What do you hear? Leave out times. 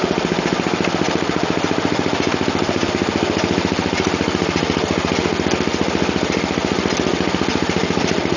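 Small engine of a ride-on scale-model locomotive running steadily as the train rolls along the track, an even, rapidly pulsing note that holds level throughout.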